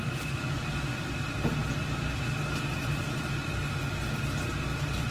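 Pot of salted water at the boil on a gas burner with pork belly simmering under a lid: a steady low rumble of boiling, with faint scattered ticks and a steady high tone under it.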